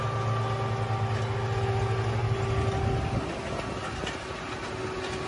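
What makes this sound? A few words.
motor grader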